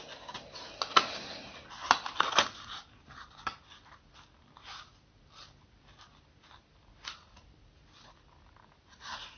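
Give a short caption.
Origami paper being folded and creased by hand.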